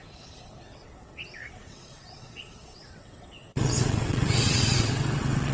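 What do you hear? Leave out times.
Many small birds chirping and twittering, short high calls over a steady background hiss.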